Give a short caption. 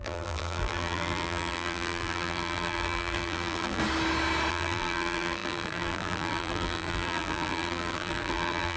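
Electric hand mixer running at one steady speed, its beaters whipping thick cake batter.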